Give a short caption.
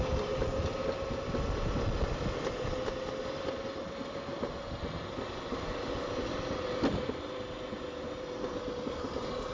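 Summer toboggan sled running down a stainless-steel trough track.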